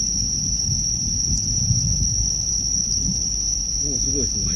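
Crickets trilling in a steady, high-pitched chorus, over a low rumble.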